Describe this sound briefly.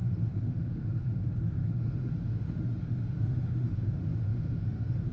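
Steady cabin noise inside a Boeing 777-200 airliner in flight on approach: an even, loud low roar of engines and rushing air.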